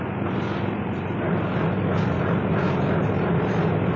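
Steady hum and rumble of a ship's machinery running, with a few faint clicks on top.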